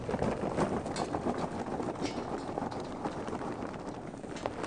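Charcoal briquettes pouring from a paper bag into the metal charcoal ring of a Weber Smokey Mountain smoker: a dense, continuous clatter of briquettes tumbling onto one another and against the steel.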